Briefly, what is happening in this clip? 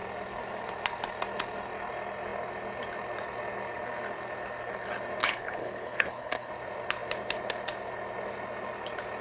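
KitchenAid Classic tilt-head stand mixer running with its wire whisk, beating eggs into pound cake batter in the stainless steel bowl: a steady motor whine with sharp clicks now and then.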